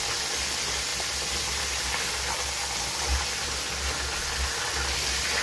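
Chicken pieces deep-frying in hot oil in a pan: a steady sizzle.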